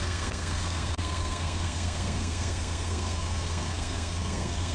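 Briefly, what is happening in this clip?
New Holland 8060 combine harvester running steadily with a strong low engine hum while its unloading auger pours rice grain into a truck.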